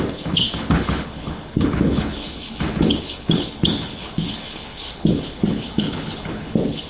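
Marker pen writing on a whiteboard: a quick, irregular run of short strokes and taps, with a few brief high squeaks of the felt tip.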